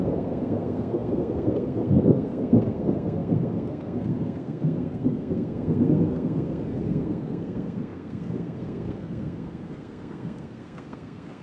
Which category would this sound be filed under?
Sound effects > Natural elements and explosions